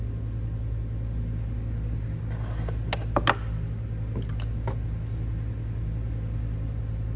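Steady low hum, with three sharp knocks a little over two and a half seconds in and two fainter ticks about a second later.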